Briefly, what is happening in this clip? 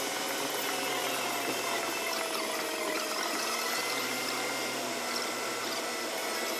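Steady road and engine noise inside the cabin of a car driving at highway speed, with a thin whine that drifts slowly up and down in pitch.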